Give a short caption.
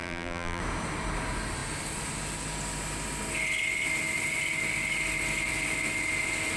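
Spinner TC77-SMCY CNC lathe running with a steady machine hum.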